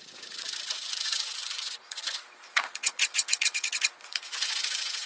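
Hand file rasping along the edge of an aluminum plate held in a vise, smoothing out a saw kerf mark. A long stroke, then a run of short, quick strokes around the middle, then another long stroke.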